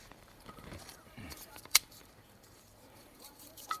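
Sticks of kindling handled and pushed into a small metal coal stove, quiet rustling with one sharp click about two seconds in and a smaller one near the end.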